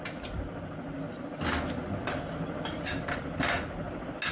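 Metal spoon and fork clinking and scraping against ceramic plates while eating: half a dozen separate short clinks, the sharpest near the end.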